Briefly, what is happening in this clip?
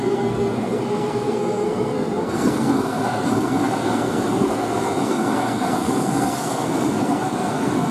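Electric commuter train pulling out and accelerating. Its traction motors whine, rising steadily in pitch over the rumble of wheels on rail, and the wheels clatter over the rail joints later on.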